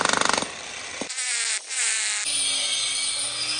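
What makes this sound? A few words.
jackhammer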